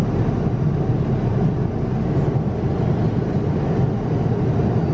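Airliner cabin noise in flight: a steady, even low rush of engine and airflow noise.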